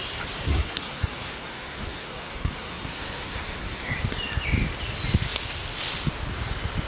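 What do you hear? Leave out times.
Leafy branches rustling as they are handled and laid onto a shelter frame, in several bursts, with low thumps throughout and a few short bird chirps.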